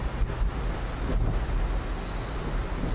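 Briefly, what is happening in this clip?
Amtrak Empire Builder passenger train running at speed, heard from inside the car: a steady rumble and rush of wheels on the rails, with a few faint high tones coming and going.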